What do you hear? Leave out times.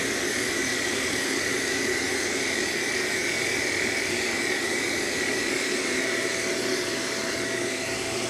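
Shark Apex Powered Lift-Away DuoClean with Zero-M upright vacuum running on a low-pile rug, a steady high motor whine over a rush of air as it sucks up pet hair.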